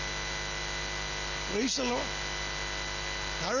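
Steady electrical mains hum in the sound system, a low buzz with faint high whining tones, broken twice by a man's brief words into a microphone.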